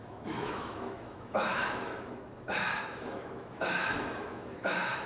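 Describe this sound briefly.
Heavy, forceful breathing.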